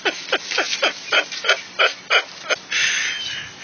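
A man laughing hard in rapid short bursts, about four a second, then a long wheezing breath in near the end.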